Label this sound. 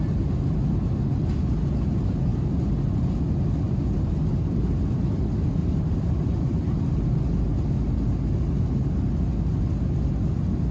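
jet airliner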